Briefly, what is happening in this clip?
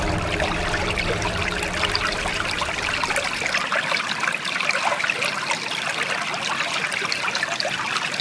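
Trickling, bubbling water with a dense crackle of small ticks.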